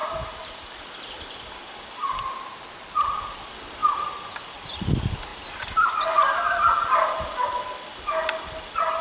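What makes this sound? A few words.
hounds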